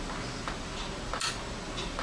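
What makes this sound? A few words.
hand taps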